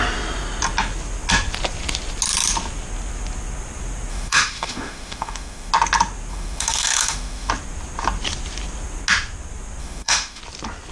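Hand socket ratchet clicking in two short rapid bursts, once early and once past the middle, as small bolts are loosened on an engine's cylinder head. Single sharp clicks of steel tools against metal fall in between.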